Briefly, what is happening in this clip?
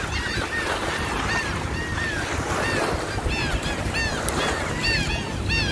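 Many birds calling over and over, short calls that rise and fall in pitch, several overlapping at once, over a steady low rumble of wind and surf.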